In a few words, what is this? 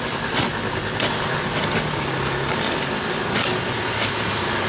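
hoe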